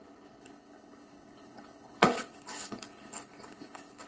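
Biting into a crispy breaded chicken ball: one sharp crunch about halfway through, then a few softer crunches of chewing.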